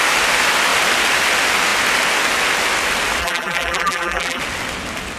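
Arena crowd applauding steadily, dying away over the last couple of seconds.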